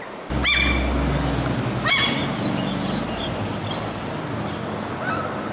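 Common gull giving two short, loud calls about a second and a half apart, over a brief low rumble. Faint high notes follow.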